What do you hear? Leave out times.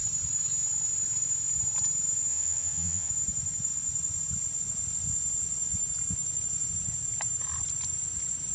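Steady high-pitched drone of insects.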